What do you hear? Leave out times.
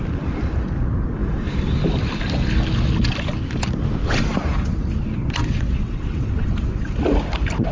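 Light water sounds around a fishing kayak under a steady low rumble, with a few sharp, short clicks and knocks spread through.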